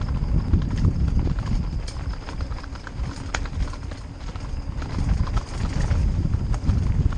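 Mountain bike riding fast over rough trail ground: rapid, irregular knocks and rattles from the tyres and frame over a constant low rumble.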